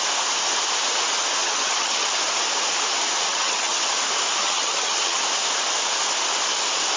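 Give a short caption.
Fast mountain creek rushing and splashing through small cascades between boulders: a loud, steady rush of whitewater.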